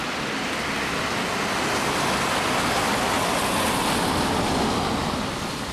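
A vehicle passing by: a rush of tyre and road noise that swells to a peak about three to four seconds in, then fades.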